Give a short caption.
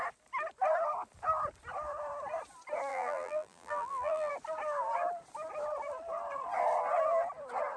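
A pack of beagles baying in thick brush cover while running a rabbit track, several hounds giving voice at once in overlapping bursts.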